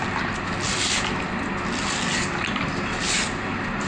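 Brush scrubbing a hedgehog's wet spines in soapy sink water, in repeated short strokes about once a second.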